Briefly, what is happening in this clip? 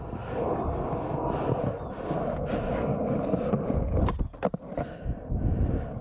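Skateboard wheels rolling on smooth concrete, a steady rumble that swells and fades, broken again and again by sharp clacks of the board striking the ground.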